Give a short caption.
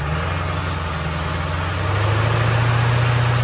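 Mud-bog mega truck's engine revving up hard.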